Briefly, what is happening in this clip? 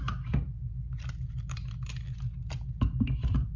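Rapid back-and-forth strokes of a hone along a knife edge on a KME guided-rod sharpener: a light scraping with many small clicks from the guide rod and hone holder.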